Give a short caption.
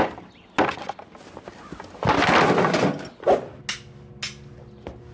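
Salad servers knocking and clattering in a wooden bowl as salad is tossed.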